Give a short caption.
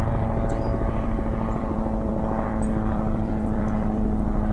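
A steady engine drone from an aircraft.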